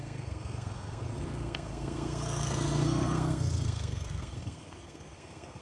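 A motor vehicle's engine passing, a low rumble that swells to its loudest about three seconds in and fades away by about five seconds.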